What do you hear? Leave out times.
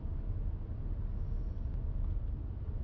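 Steady low rumble of a motor vehicle, with pitched engine-like bands that rise and fade and a few light clicks.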